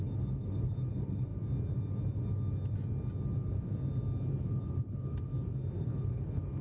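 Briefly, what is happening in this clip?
Steady engine and air noise inside a passenger airplane's cabin in flight.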